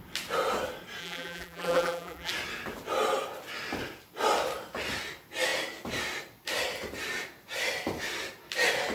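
A man breathing hard in short, forceful puffs, about one or two a second, in rhythm with repeated lunges: out of breath from the exercise.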